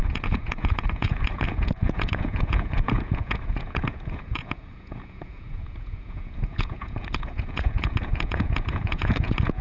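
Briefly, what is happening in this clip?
Shallow seawater splashing and sloshing around a miniature schnauzer's paws as it runs, heard close from a camera strapped to the dog: a fast, uneven run of splashes and knocks over a low rumble.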